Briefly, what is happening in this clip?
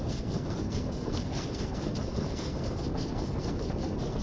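Express train running at speed: a steady, loud rumble of wheels on rail with wind noise over it.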